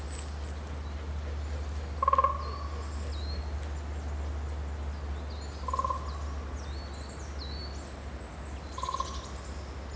Neringos sav., Lithuania - Forest Sounds
Recordist: Tamar Elene Tsertsvadze
Description: Inside Nida's forest. Birds, insects and wind passing the trees. Recorded with ZOOM H2N Handy Recorder.
3 August 2016